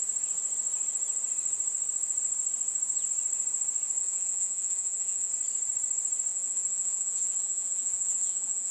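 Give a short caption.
Insect chorus.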